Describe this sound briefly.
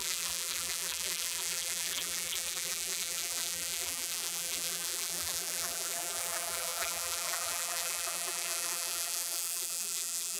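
CNC mill rigid-tapping M5 threads in aluminium plate under the steady loud hiss of a coolant nozzle blowing at the tap, with faint rising whines from the VFD-driven spindle motor.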